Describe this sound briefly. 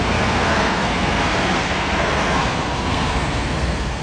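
Road traffic: a fire department ambulance and passing cars driving by, a steady low rumble of engines and tyres.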